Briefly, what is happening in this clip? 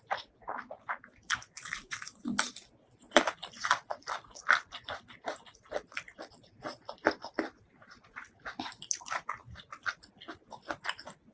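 Close-miked eating sounds: wet chewing and lip smacking of spicy duck curry and rice eaten by hand, with squelching as fingers mix the rice into the curry. Irregular crisp crunches of biting and chewing run throughout.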